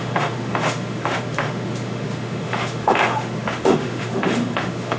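Chalk writing on a blackboard: a series of short, irregular taps and scratches as the letters and symbols are formed, over a steady low hum.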